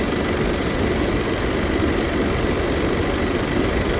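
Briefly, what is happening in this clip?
Film projector running steadily.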